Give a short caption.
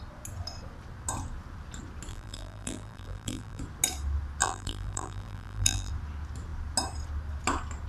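A metal fork clinking and scraping against the sides of a cut-glass bowl while stirring raw egg mixed with grated carrot.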